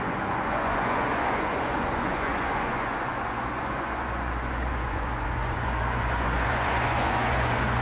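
Road traffic passing close by, a steady tyre-and-engine hiss that swells as vehicles go past, with the low hum of a heavy vehicle's engine coming in about halfway through.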